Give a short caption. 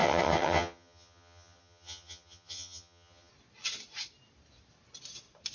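Metal wire whisk and spoon knocking and clinking against each other and a plastic mixing bowl as thick dough is stirred and scraped off the whisk.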